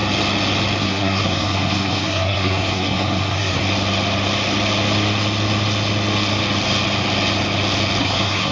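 Vermeer HG4000TX tracked horizontal grinder regrinding ground wood material, its diesel engine and mill running steadily with an even low hum under a dense grinding noise.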